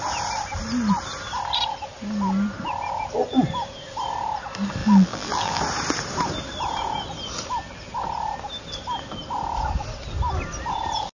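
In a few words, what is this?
lion cub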